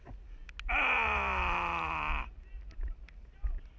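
A long, loud yell from a person, lasting about a second and a half and falling in pitch as it goes.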